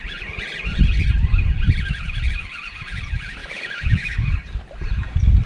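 Spinning reel being cranked while a hooked perch is played in, its whir pausing briefly a few times, over low wind rumble on the microphone.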